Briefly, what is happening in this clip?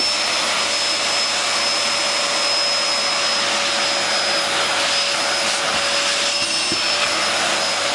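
Hoover Telios Amigo 1800 W bagless canister vacuum cleaner running steadily, with a high motor whine over the rush of air, its hose end sucking at a socked foot.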